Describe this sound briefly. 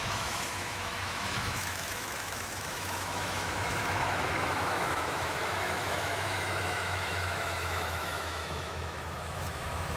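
A JR Hokkaido KiHa 183 series diesel multiple unit passing.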